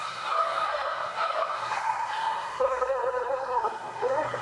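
Dogs in shelter kennels crying out in drawn-out, high-pitched whines and yelps that glide in pitch and overlap. The sound cuts in and cuts off abruptly.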